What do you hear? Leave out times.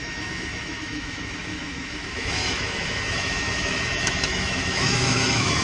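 Cordless drill driving a wire-out winder, pulling cutting wire through the windshield urethane.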